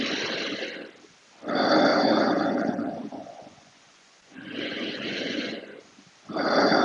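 A man taking slow, deep breaths in and out: four breath sounds, each about one and a half to two seconds long with short pauses between, making two full breath cycles. These are the deep belly-to-chest inhalations and easy exhalations of a breathing exercise.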